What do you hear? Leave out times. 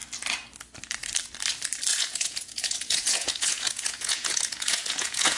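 A foil trading-card pack wrapper (Garbage Pail Kids Chrome Series 4) being crinkled and torn open by hand.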